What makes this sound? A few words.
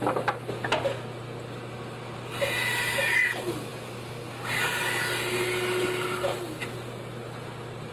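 band saw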